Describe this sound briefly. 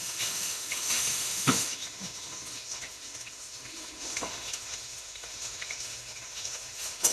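Spam slices sizzling in a frying pan while a kitchen tap runs and something is washed in the sink, with a few knocks of dishes.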